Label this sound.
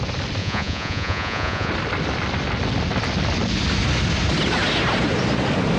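bonfire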